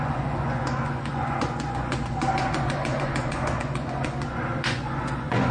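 Black pepper being shaken from a plastic shaker over raw steak in a metal tray: faint scattered ticks over a steady low hum. Near the end come a small knock and then a sharp, louder knock as the container is set down on the stainless steel counter.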